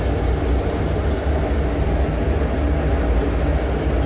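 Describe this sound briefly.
Wind buffeting the microphone, a steady fluttering rumble with a faint low hum beneath it.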